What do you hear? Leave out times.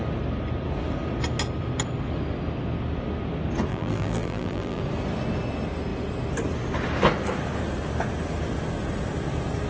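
Four-cylinder brake pad hot press running with a steady machine hum and a faint high whine, broken by a few sharp metallic clicks and knocks, the loudest late on.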